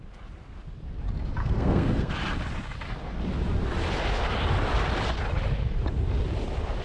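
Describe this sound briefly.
Wind buffeting the microphone and skis hissing through snow on a downhill run. The rushing noise swells and eases in long surges, with two quieter lulls.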